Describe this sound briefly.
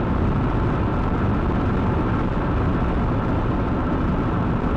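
Steady road noise of a car travelling at highway speed, heard from inside the cabin: an even rush of tyres and engine with a faint steady hum running through it.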